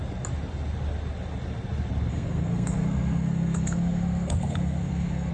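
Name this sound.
computer clicks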